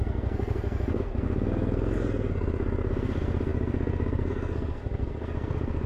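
Suzuki V-Strom's V-twin engine running as the motorcycle rides at low speed. The engine note dips briefly about a second in, then picks up and holds steady.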